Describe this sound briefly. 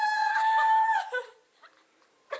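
Girls laughing hard.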